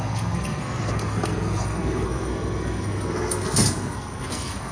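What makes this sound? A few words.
vehicle engine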